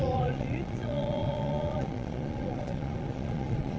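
Steady low engine rumble heard from inside a car waiting on a ferry's car deck. Over it comes a high, voice-like sound that falls in pitch at the start, then a held tone for about a second.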